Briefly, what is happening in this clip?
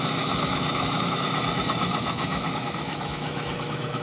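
Electric food processor running steadily, its blade chopping a green herb paste with olive oil into a smooth purée.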